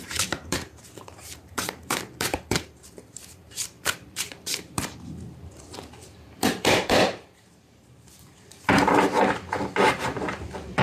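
Deck of oracle cards shuffled by hand: a run of light taps and flicks, then three louder brushing bursts in the second half.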